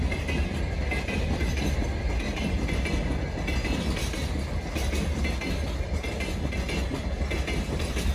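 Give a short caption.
Freight train wagons rolling past close by, a loud, steady rumble with wheels clacking over the rail joints.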